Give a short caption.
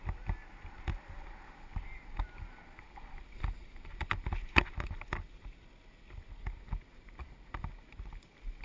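Mountain bike rolling fast down a dirt trail: wind buffets the helmet camera's microphone in uneven gusts, the tyres hiss on loose dirt, and the frame rattles and knocks sharply over bumps many times.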